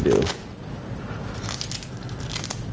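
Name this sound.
velcro strap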